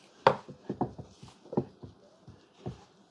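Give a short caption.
Raw chicken legs coated in self-rising flour being tossed by hand in a mixing bowl: irregular dull knocks as the pieces bump the bowl.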